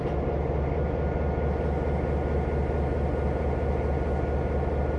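NOHAB M61 diesel locomotive's EMD 567 two-stroke diesel engine running at a steady idle: an even, low rumble with a faint steady whine above it.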